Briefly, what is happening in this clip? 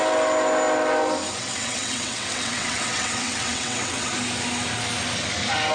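A freight train passing close by: the lead Canadian Pacific GE ES44AC locomotive sounds its horn in a series of blasts.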